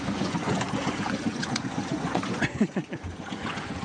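A boat's outboard motor running steadily, with wind noise on the microphone.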